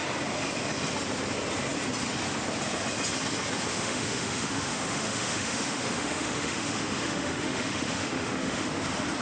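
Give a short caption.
Double-stack container freight train passing at speed: a steady rumble with the clatter of wheels over the rail joints.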